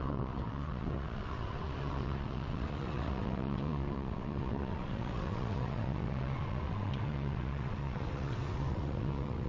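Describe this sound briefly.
Steady road traffic running past close by: a continuous engine and tyre noise from vehicles on the street.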